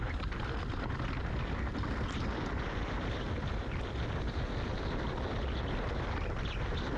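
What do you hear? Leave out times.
Wind rushing over the camera microphone during a fast mountain-bike descent of a jump trail, a steady low rumble with scattered knocks from the bike and its tyres.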